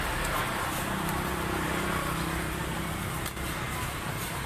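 Steady roadside street noise: traffic hum with a low background murmur.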